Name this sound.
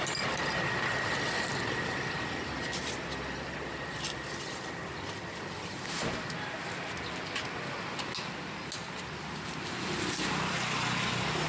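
road traffic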